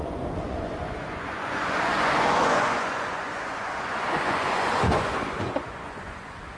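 Street traffic: a car passes with a rising and falling rush of tyres and engine, followed a few seconds later by a single sharp thump and a couple of faint clicks.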